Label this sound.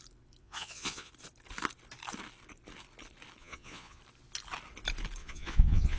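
chewing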